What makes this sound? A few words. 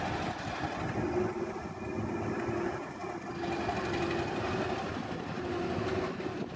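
diesel locomotive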